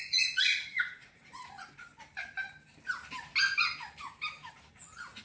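A litter of F1B mini goldendoodle puppies yipping and whimpering as they play-wrestle: many short, high calls, several falling in pitch, in quick clusters at the start and again about three seconds in.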